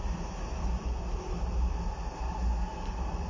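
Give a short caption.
Docklands Light Railway B07 Stock train heard from inside the car as it pulls away.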